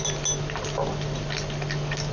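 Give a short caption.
A domestic cat crunching dry kibble from a small plate, in loud, irregular bites that sound like bones being chewed, with sharp clinks against the plate in clusters.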